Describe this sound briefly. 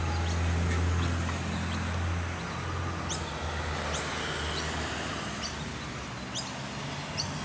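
Outdoor traffic noise.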